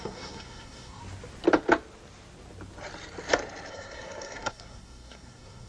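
Telephone handset lifted off its cradle with two sharp clicks. A second or so later comes a rapid, even run of clicks lasting about a second and a half, like a rotary dial spinning back while calling the operator.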